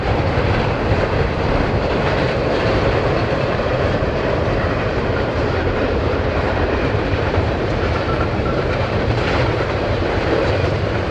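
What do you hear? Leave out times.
Double-stack container freight train rolling past: a steady rumble of wheels on rail with rhythmic clicking over the rail joints.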